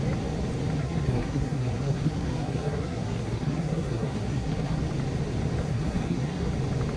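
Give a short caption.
Steady low rumble with a constant low hum from an Embraer E175 airliner on the ground after landing.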